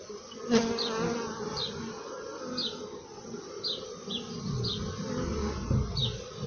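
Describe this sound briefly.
Honey bees buzzing at a hive entrance as workers fly in and out, a steady hum.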